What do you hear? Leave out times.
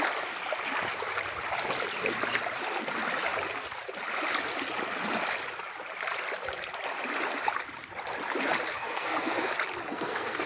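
Splashing and sloshing of people wading through a shallow creek, a continuous, uneven rush of stirred water.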